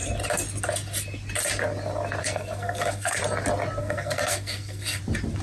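Kittens pawing at a plastic ball-track tower toy: several sharp, separate plastic clicks and taps spread over the few seconds, faint, over a steady low hum.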